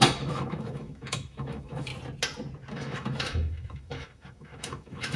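Wires and a plastic wiring connector being handled: a few short, sharp clicks with light rustling as a wire lead is pushed into its connector sleeve.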